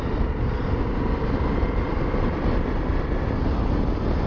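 Motorcycle cruising at road speed: steady wind rush over the camera microphone mixed with engine and tyre noise, heaviest in the low end.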